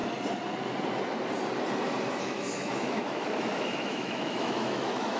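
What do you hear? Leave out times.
New York City Subway R142-series train pulling out of the station.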